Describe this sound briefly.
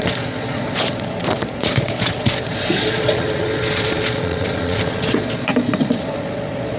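Plastic packaging crinkling and rustling in short bursts while glass bottles are unwrapped and handled, with a few light knocks.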